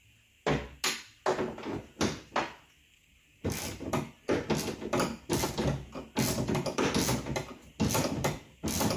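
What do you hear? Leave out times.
A socket ratchet clicking in quick, irregular bursts as it backs the exterior door handle's retaining nuts off inside a pickup door, with metal clinks.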